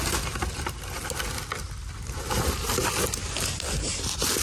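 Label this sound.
dry leaves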